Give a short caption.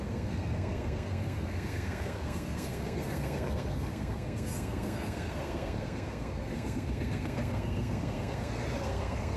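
Double-stack intermodal container train's well cars rolling past at track speed: a steady, loud rumble of steel wheels on the rails.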